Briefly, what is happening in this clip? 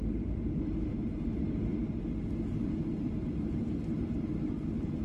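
Steady low rumble inside the cabin of a jet airliner taxiing after landing.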